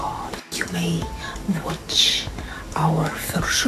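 A woman speaking in a soft, breathy near-whisper, with hissy sibilants and no clear words.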